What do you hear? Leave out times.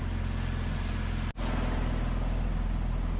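Tohatsu 9.8 hp outboard motor running steadily at speed on a small inflatable boat.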